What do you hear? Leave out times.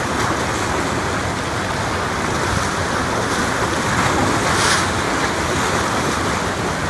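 Steady wind buffeting the microphone over water washing along the hull of a passing oil tanker.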